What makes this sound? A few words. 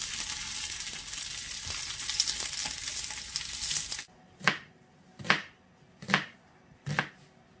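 frying food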